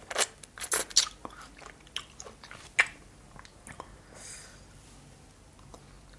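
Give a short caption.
Close-miked biting and chewing of frozen cherries.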